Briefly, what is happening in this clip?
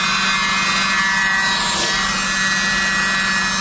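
A miniature handheld electric leaf blower runs steadily, blowing poured acrylic paint around on a wooden cutout. It gives a steady high whine over a rush of air, and the rush swells briefly a few times.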